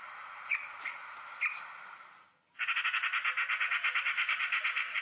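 Recorded Eurasian magpie: a few single sharp calls about a second apart, then, about two and a half seconds in, a long rapid rattling chatter, the scolding call of the magpie.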